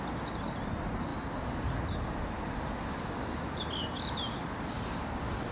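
Steady rush of road traffic, with a few faint bird chirps around the middle and a brief rustle near the end.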